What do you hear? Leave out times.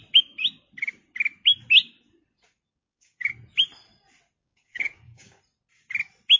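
Kutilang emas (ruby-throated bulbul) singing a long run of loud, clear chirps: single lower notes alternate with quick runs of three or four higher, upward-sliding notes, with a few short pauses.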